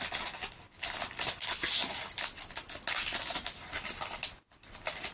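Foil wrapper of a counterfeit Pokémon booster pack crinkling and tearing as it is worked open by hand, a run of irregular crackles with short pauses about half a second in and near the end.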